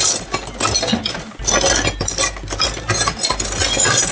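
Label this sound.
toy dishes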